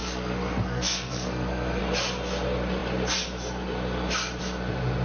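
Sharp, forceful exhalations through one nostril while the other is held shut with two fingers, about once a second: kapalabhati breathing. A steady low hum runs underneath.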